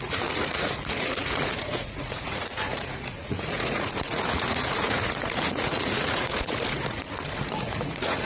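Thin clear plastic grocery bags crinkling and rustling close to the microphone as groceries are handled, with many small crackles and clicks.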